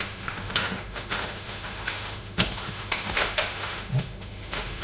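Paper rustling as sheets of craft paper are handled and pulled from a pad, with scattered light knocks and clicks.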